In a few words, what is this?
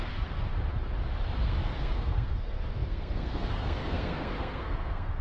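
sea waves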